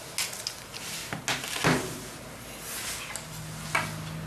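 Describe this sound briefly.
Sharp clicks and taps of small tools against a smartphone's plastic parts as it is taken apart.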